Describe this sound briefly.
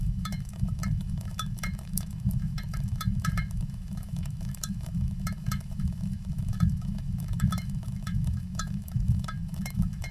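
Experimental performance soundtrack: a dense, steady low rumble with a sharp upper edge, and scattered small clicks and clinks, some in quick clusters, sprinkled over it.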